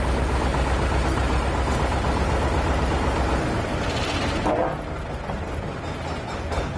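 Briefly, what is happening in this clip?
Engine of heavy machinery running steadily.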